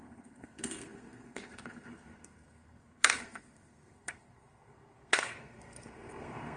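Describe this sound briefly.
Hard plastic parts of an Aiper Seagull Plus robotic pool cleaner clicking and knocking as its filter basket and black housing are handled. The knocks come irregularly.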